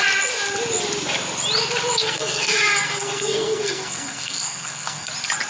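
Dog growling low and steadily for about five seconds while it eats from a metal tray, with a few faint chewing clicks.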